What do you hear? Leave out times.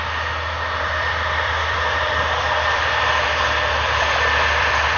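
Freight train of silo wagons rolling past behind its locomotive.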